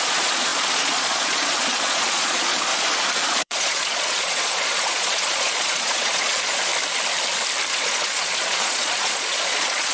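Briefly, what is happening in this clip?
Steady rushing and splashing of a small woodland stream running over rocks and down little cascades.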